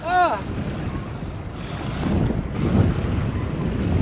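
Wind buffeting the microphone over small waves lapping at a river bank, growing louder toward the end, with hands splashing as they are rinsed in the river water.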